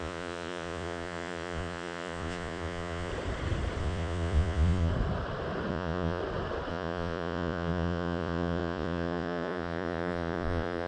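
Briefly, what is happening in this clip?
Creek water rushing steadily over rocks in a shallow riffle.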